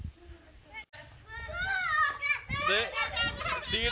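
Children's voices: after a brief break in the sound about a second in, a child calls out in high, excited tones that rise and fall, growing louder toward the end.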